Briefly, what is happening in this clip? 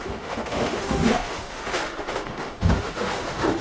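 Paper and fabric wrapping rustling and crinkling as a ribbon-tied gift is pulled out of a cardboard box.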